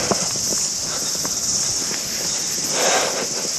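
A steady, high-pitched chorus of insects in long grass, with faint footsteps and rustling as someone walks through it.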